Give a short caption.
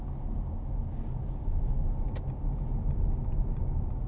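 Cabin noise of a Mercedes-Benz C300 BlueTEC Hybrid driving at speed: a steady low rumble of its 2.1-litre four-cylinder diesel and the tyres on the road.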